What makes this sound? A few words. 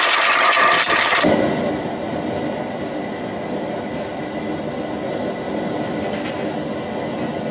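wood fire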